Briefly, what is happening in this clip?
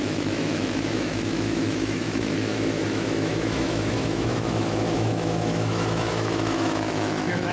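Several go-kart flathead engines running at racing speed on a dirt oval, heard as a steady drone of overlapping engine tones.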